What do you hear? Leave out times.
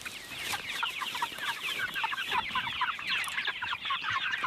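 A flock of young chickens peeping and cheeping, many short high falling chirps overlapping in a dense, continuous chorus.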